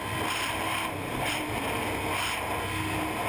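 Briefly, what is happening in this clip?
Sport motorcycle at high speed, above 200 km/h, with engine and heavy wind rush over the microphone.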